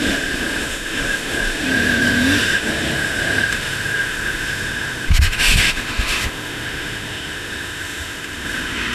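Suzuki DR350 trail bike's single-cylinder four-stroke engine running under way, its revs rising and falling, picked up close by a helmet camera. Two sharp, loud knocks come a little past halfway.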